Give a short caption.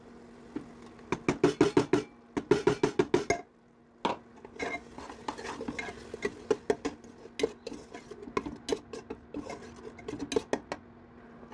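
Metal slotted spoon scraping and clicking against a non-stick pot while stirring a thick frying masala, over a sizzle of hot oil.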